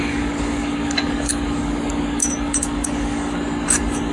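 A handful of short, light metal clicks and clinks as a steel ratchet gear and a caliper are handled and touched together, over a steady low hum.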